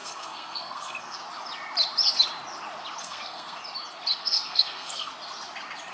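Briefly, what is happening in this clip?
Small birds chirping in short, repeated bursts, loudest in a few clusters.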